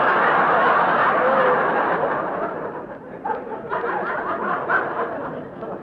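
Studio audience laughing: a big laugh that slowly dies away, thinning to a few scattered laughs near the end, heard through the narrow sound of an old live radio broadcast recording.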